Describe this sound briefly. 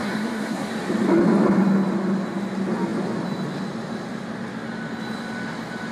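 CARER electric automated guided forklift trucks driving across a warehouse floor.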